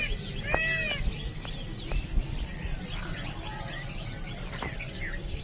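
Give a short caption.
Birds calling.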